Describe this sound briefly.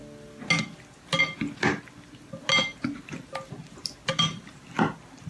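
Wooden salad servers knocking against a ceramic bowl while a creamy salad is tossed.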